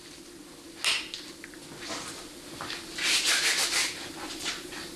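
Hands handling parts on an aluminium transmission case: one sharp click about a second in, then rubbing and rustling with several light clicks around three to four seconds in.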